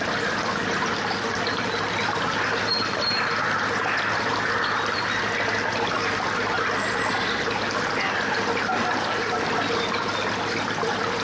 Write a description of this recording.
Recorded on a little bridge over a tiny stream in a small copse on the way down to Warbarrow beach. Sony M10